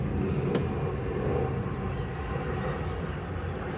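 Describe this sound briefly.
A motor vehicle's engine running steadily, with scattered light clicks as plastic fuses in the car's fuse box are handled.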